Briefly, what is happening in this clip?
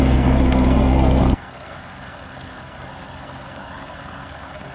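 Outboard motor on a small aluminium boat running steadily under way.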